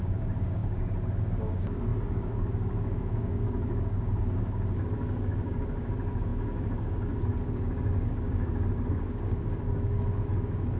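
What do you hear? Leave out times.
Claas Trion 720 combine harvester at work cutting barley, its Cummins diesel and threshing machinery giving a steady, loud drone heard from inside the cab.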